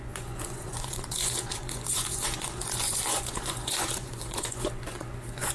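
Foil wrappers of Panini Certified football card packs crinkling and tearing in the hands as the packs are opened, in many irregular sharp crinkles over a steady low hum.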